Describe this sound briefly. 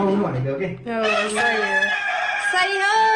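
A rooster crowing.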